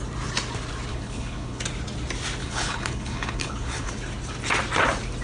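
Picture-book pages being handled and turned: scattered soft paper rustles and light taps, with two louder crisp rustles close together near the end.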